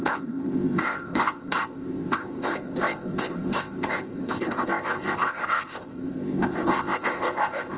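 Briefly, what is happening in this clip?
Hand file rasping over a forged steel hook clamped in a leg vise, in repeated back-and-forth strokes, over a steady low rush.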